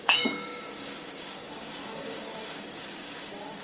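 A spatula stirring and scraping a sticky grated coconut and jaggery mixture in a nonstick frying pan over steady low frying noise. The spatula clinks once against the pan about a third of a second in, with a short ringing.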